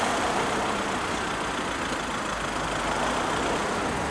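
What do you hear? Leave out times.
Volkswagen Golf hatchback driving slowly onto a rough tarmac car park and pulling up, engine running and tyres rolling, the sound easing off gradually.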